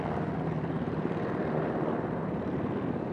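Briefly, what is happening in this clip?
UH-60 Black Hawk helicopter taxiing, its twin turboshaft engines and main rotor running in a loud, steady din.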